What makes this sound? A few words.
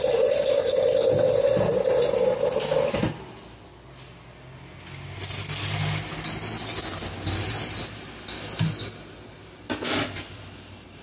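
pressure cooker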